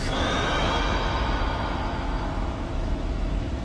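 A man breathing out slowly through his mouth: one long, deep exhale that fades away over about two and a half seconds.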